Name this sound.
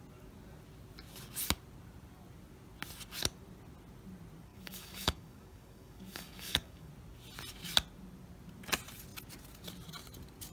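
trading cards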